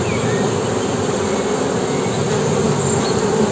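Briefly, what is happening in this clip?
Honeybees buzzing steadily over an opened hive with its frames exposed: a dense, even hum.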